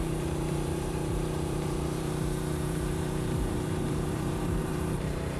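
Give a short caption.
Kärcher G 2200 gas pressure washer with its four-stroke engine running steadily under load while the wand sprays water through the black soap nozzle, the spray hissing against a vehicle's body panels.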